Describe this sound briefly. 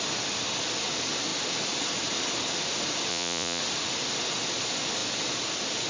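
Steady, loud rush of a waterfall.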